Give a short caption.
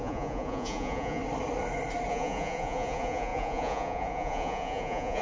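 Running sound aboard a TWR Rinkai Line 70-000 series electric train fitted with Mitsubishi GTO-VVVF traction equipment: a steady, loud rumble of wheels and running gear on the track.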